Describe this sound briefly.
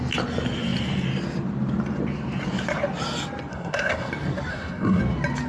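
A stainless steel serving bowl clinking and scraping against a steel plate as curry is tipped and scraped out of it, with a few sharp metal clinks.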